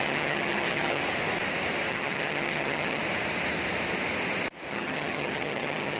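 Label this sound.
flowing water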